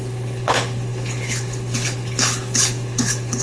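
A single knock about half a second in, then a metal spoon stirring and scraping thick breadcrumb-and-clam stuffing in a stainless steel bowl, in soft irregular scrapes and clinks. A steady low hum runs underneath.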